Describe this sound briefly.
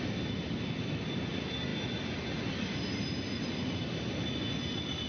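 Freight train passing at close range.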